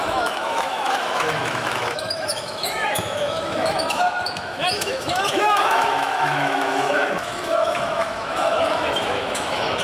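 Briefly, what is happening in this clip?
Live basketball game in a gym: a basketball bouncing on the hardwood court amid crowd voices and shouts, echoing in the large hall.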